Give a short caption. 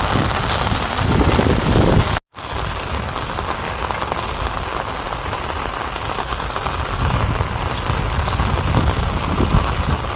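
Heavy rain falling steadily on soaked ground and standing water.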